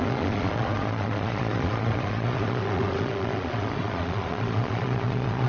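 A steady mechanical hum with a low tone and a fainter higher tone, as from an appliance or fan motor running. A short, louder rustle or knock comes just before the end.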